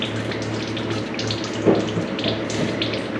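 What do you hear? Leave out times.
Steady background hiss with a low hum.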